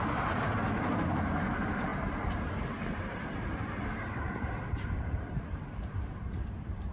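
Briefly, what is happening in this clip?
A motor vehicle passing close by on the street.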